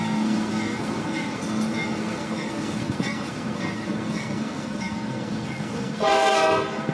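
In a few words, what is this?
freight train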